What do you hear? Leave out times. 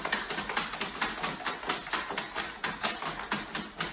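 A puppy's paws paddling and slapping at shallow water in a plastic storage bin.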